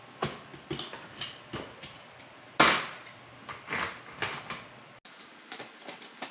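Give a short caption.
Metal tongs picking ice cubes out of a plastic bag: irregular clinks and clicks of ice knocking against the tongs and bag.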